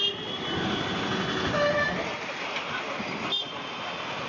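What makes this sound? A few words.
car horn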